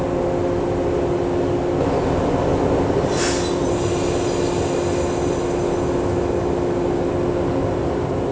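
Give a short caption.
Shinano Railway 115 series electric train pulling out and running past at close range, with a steady hum from its equipment.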